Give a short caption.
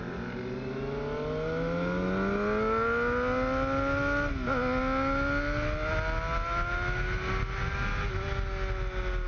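Sport motorcycle engine accelerating.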